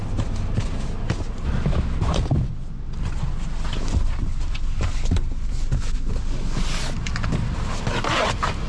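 Car floor mats being pulled out of the footwells and handled: scattered knocks, scuffs and rustling of rubber and carpet mats, over a steady low rumble.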